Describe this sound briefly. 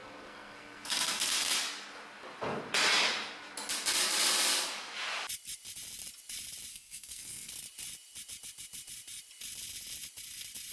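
MIG welder laying short welds on a steel patch panel, a crackling hiss in runs broken by brief pauses.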